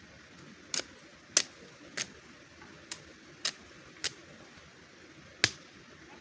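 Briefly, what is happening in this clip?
Green conifer branches snapping as they are broken off by hand.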